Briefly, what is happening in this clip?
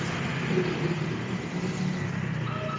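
Street traffic: cars and motorbikes driving past.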